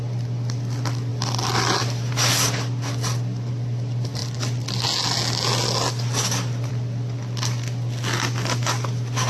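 Utility knife blade drawn through dense black packing foam, a tearing, scratchy cutting sound in several irregular strokes, over a steady low hum.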